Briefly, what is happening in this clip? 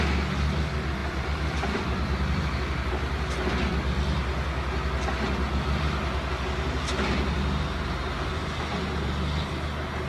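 XCMG GR215 motor grader's diesel engine running steadily as the machine grades over rocky fill, with a few short sharp knocks scattered through.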